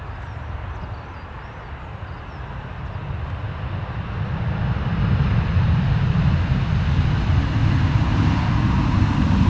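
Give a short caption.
Boeing 737 airliner landing and rolling out on the runway.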